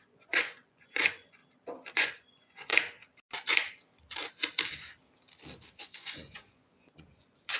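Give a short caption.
Kitchen knife slicing through a red onion onto a cutting board.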